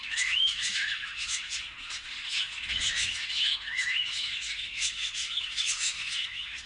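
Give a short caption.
A large flock of budgerigars chattering and warbling without a break, many short rising chirps overlapping.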